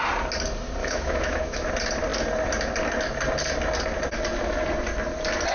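Small motor in a Discovery Kids Tornado Lab toy running to spin a water vortex: a steady hum with scattered light clicks and ticks. It gets louder near the end.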